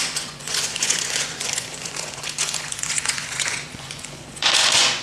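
Crinkling and rustling of packaging as the point motor's small accessory parts are handled, with two louder crinkles near the end.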